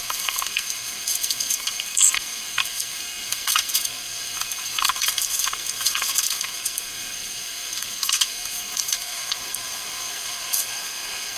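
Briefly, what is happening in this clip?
Books being pulled out, slid and set down on a bookshelf.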